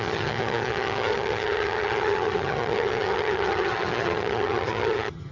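Several racing motorcycle engines at high revs passing on a circuit, their pitch sliding down and up as they brake, shift gears and pass. About four and a half seconds in, this cuts abruptly to a single motorcycle engine running steadily at a lower level.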